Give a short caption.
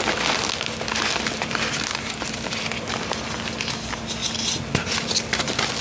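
Blocks of gym chalk crumbled and crushed by hand in a heap of powder and fragments.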